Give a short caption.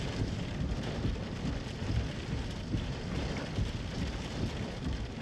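Heavy rain from a tornadic thunderstorm beating steadily on the car.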